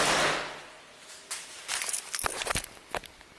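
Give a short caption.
Body-worn camera jostled as its wearer walks through a doorway: a click.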